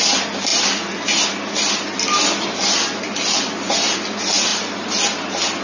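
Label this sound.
hand mixing food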